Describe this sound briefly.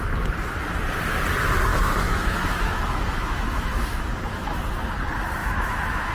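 Road traffic.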